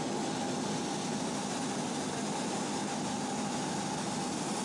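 Steady drone of a light plane's engine and propeller heard inside the cabin on final approach, a loud, even noise with a constant hum.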